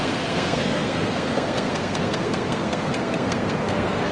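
Steady rush of breaking surf, with a quick run of small, sharp rattling clicks over the middle as a metal-detecting sand scoop is shaken and sand and bits of debris sift through its holes.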